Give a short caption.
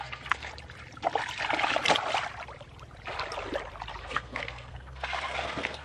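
Splashing and sloshing of shallow muddy water as people wade and grope through it by hand, coming in uneven spells with small wet slaps and trickles.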